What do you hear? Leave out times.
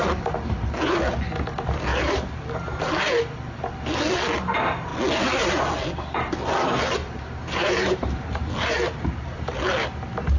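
Metal spoon scraping almond pulp against a fine-mesh stainless strainer in repeated rasping strokes, pressing the last of the almond milk through.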